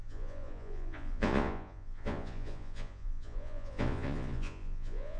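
Several knocks or clunks, the loudest about one and a half seconds in, the others near two and four seconds, over a steady low hum. A squeak rises and falls in pitch a few times.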